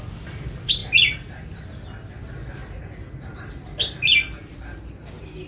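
Red-whiskered bulbul singing: a short, loud two-note phrase, the second note falling in pitch, about half a second in and again about three and a half seconds in, with fainter rising whistles in between.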